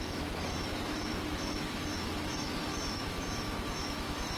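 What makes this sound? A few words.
cricket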